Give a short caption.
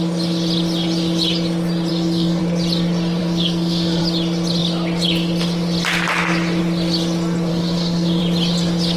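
Small birds chirping over and over, a constant high twittering, over a steady low electrical hum.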